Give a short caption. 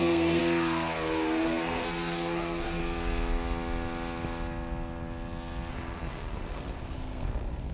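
OS 52 four-stroke glow engine on a radio-controlled model plane opening up to full throttle for takeoff.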